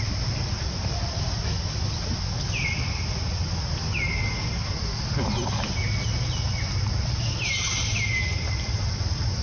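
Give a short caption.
Steady high-pitched insect drone, like cicadas or crickets.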